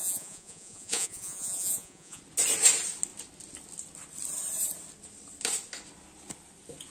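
Granulated sugar poured from a spoon onto a heap of flour, spoonful after spoonful: a series of short gritty rustles, each a second or so apart.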